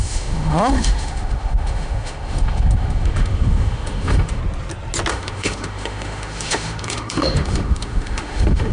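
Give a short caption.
Keys jangling and clicking in a door lock as a cabin door is unlocked and opened.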